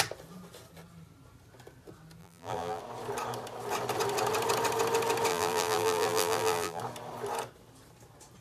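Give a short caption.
Electric sewing machine stitching a strap in six runs with short pauses between.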